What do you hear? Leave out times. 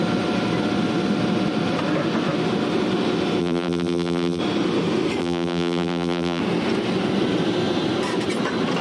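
Diesel engines of hydraulic excavators running steadily and loudly, with no breaker hammering.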